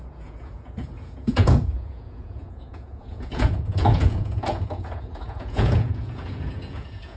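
Glass shower door being handled, knocking and rattling: one sharp knock about one and a half seconds in, then a run of knocks around the middle and a few more near the end, as a hand works the cord tied across the door's knobs.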